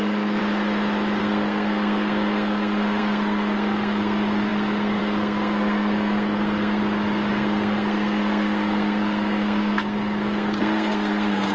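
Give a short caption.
A machine running with a steady, constant hum.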